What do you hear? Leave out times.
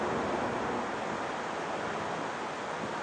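Steady wind rushing on the microphone over the low hum of a string of CSX diesel locomotives moving slowly through the yard.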